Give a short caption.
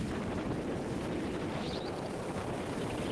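Water rushing and splashing along the hull of a sailing yacht under way, with wind buffeting the microphone. The noise is steady throughout.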